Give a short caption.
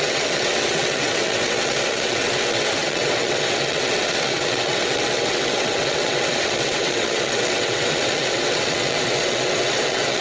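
Steady roar of aircraft engines and rushing air, heard from inside an aircraft in flight.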